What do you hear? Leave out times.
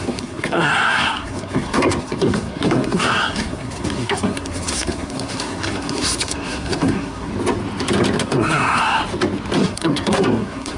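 Irregular clicks, taps and knocks of plastic clips and fittings being worked by hand in an open Toyota RAV4 door.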